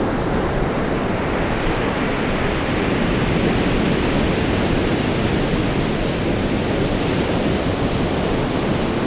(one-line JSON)
{"title": "坂里沙灘, Beigan Township - sound of the waves", "date": "2014-10-13 13:09:00", "description": "Sound of the waves, In the beach, Windy\nZoom H6 +Rode NT$", "latitude": "26.22", "longitude": "119.98", "altitude": "1", "timezone": "Asia/Taipei"}